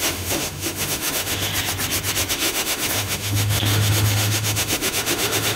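A cloth rubbing back and forth over a metal chipset heatsink in quick, even strokes, about five or six a second, wiping off old thermal-pad adhesive residue. The rubbing is faint.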